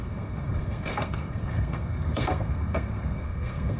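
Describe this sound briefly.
Plastic side fairing panel of a Yamaha R7 being pulled loose by hand, giving a series of sharp plastic clicks and snaps as its tabs and clips come free.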